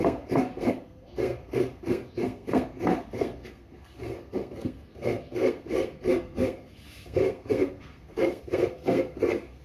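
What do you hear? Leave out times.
Coconut half scraped by hand against the toothed metal blade of a seat-mounted coconut grater (kudkuran), shaving out fresh coconut meat.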